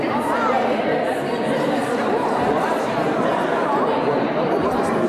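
Crowd chatter: many people talking at once in overlapping conversations, with no single voice standing out, in a large room.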